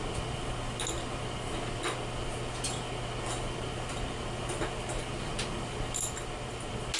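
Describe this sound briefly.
A small hard toy skittering and clattering across a bathtub floor as a cat bats it around.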